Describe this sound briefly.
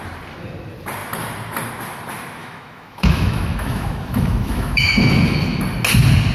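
Table tennis ball clicking off bats and table during a rally in a large, echoing hall.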